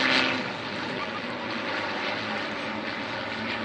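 Several Zlin Trener propeller aerobatic planes flying overhead in formation, their piston engines and propellers droning steadily, a little louder in the first half second.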